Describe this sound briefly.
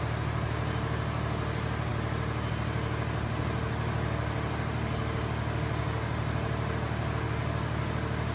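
Power unit of a scrap car shell baler running steadily, a constant low drone with no change in speed, while the operator works its hydraulic grab arm.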